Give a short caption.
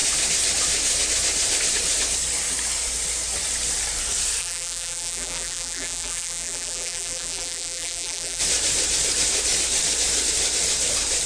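Cold tap water running through rice in a fine-mesh strainer and splashing into a stainless steel sink, the rice being rinsed of its starch until the water runs clear.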